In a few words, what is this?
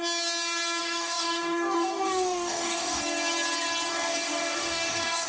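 train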